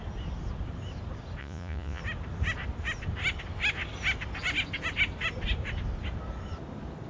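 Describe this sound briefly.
Acorn woodpeckers calling in two bouts of rapid, harsh repeated notes.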